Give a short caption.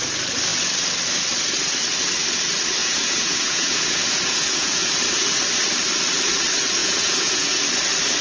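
Vibratory tumbler for polishing gemstones running, its bowl of small abrasive media pellets churning with a steady, high-pitched hiss.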